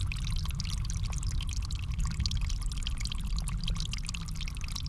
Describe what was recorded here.
getting dark already, with grey purple sky above the trees